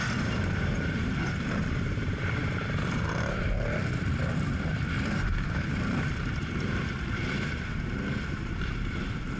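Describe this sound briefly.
ATV engines idling at a race start line, led by the Can-Am Renegade 1000's V-twin under the rider.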